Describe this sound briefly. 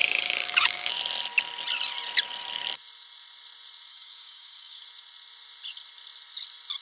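Wire whisk beating heavy cream by hand in a stainless steel bowl, a steady scraping of the wires against the metal.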